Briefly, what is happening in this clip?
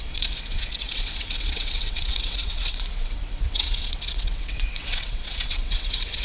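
Crinkly plastic snack packaging being handled in bursts with small rattles and clicks, over a low steady hum.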